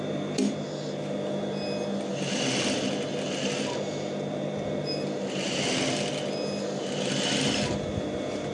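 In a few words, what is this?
sewing machine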